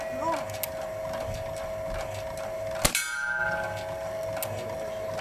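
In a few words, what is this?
rifle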